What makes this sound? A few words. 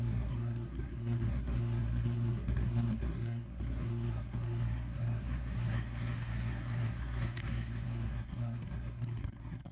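drone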